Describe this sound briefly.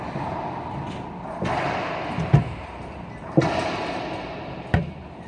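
Racquetball rally: sharp smacks of racquet on ball and ball off the walls, each ringing in the enclosed court. There are four hits.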